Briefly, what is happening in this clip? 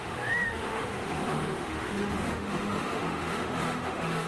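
Small engine of a hydraulic rescue-tool power pack running steadily, with voices and crowd chatter over it.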